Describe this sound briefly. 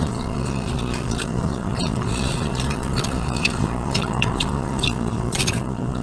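A person eating hot jjamppong noodle soup with chopsticks: faint chewing and mouth noises, with scattered small clicks over a steady low hum.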